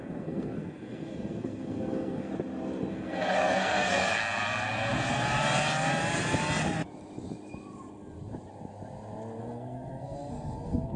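Rally car engines on a stage. A hatchback rally car accelerates hard past at close range, its revs climbing, until the sound cuts off abruptly about halfway through. Then a second rally car is heard more faintly from further off, revving up through the gears as it approaches.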